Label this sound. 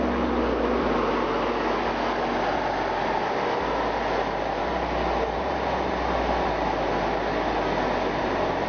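car subwoofer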